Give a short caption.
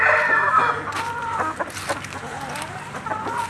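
Aseel chickens calling.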